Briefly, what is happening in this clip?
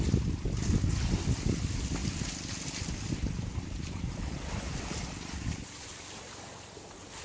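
Wind buffeting the microphone at sea, a low rumbling noise over a faint steady low hum.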